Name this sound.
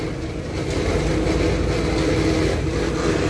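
vehicle horn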